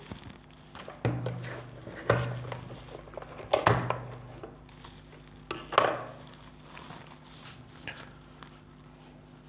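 Several short knocks, scrapes and rustles of hands handling cables and a matchbox on a tabletop, the loudest about three and a half and six seconds in, over a faint steady low hum.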